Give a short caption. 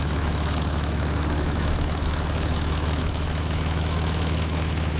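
A Curtiss P-40E Kittyhawk's Allison V-1710 V-12 runs at idle while taxiing.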